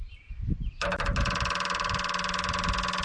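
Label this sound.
fuel pump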